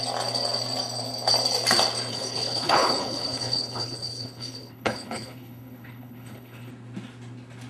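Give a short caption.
Kittens batting around inside a cardboard soda-can carton on a wooden floor.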